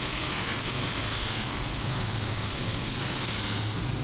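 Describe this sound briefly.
Water spraying from a pop-up lawn sprinkler head, a steady hiss.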